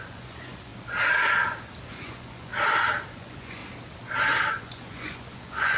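A woman breathing out hard in a steady rhythm, five short exhales about a second and a half apart, one with each repetition of a strenuous exercise.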